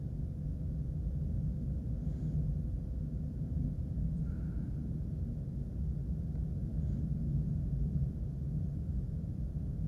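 Steady low rumble of background noise with no speech, with one or two faint short blips near the middle.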